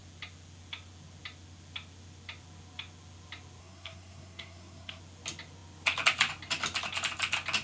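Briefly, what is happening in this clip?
Typing on a computer keyboard in several bursts of quick keystrokes, with short pauses between them.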